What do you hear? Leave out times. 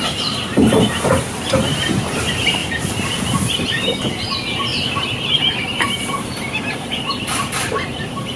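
A flock of pied avocets calling, many short, high, clipped calls overlapping in a scattered chatter.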